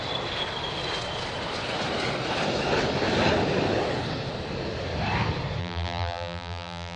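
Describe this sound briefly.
Saab Gripen E fighter's single F414 jet engine as the aircraft flies low past.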